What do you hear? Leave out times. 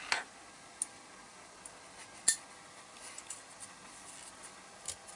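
Power drill running on diecast metal.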